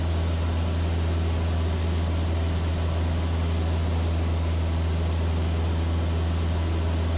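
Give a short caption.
Steady drone of a Cessna 152's four-cylinder Lycoming O-235 engine and propeller heard inside the cockpit, running at an even power setting with no change in pitch.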